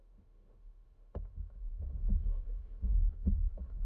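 Outrigger canoe paddling getting under way: quiet at first, then a sharp knock about one and a half seconds in and a run of uneven paddle strokes with a heavy low rumble beneath.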